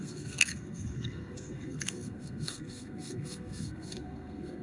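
Blade of a hand digger cutting into grass turf: a run of crisp snips and crunches as it slices through grass and roots, with one sharper click about half a second in.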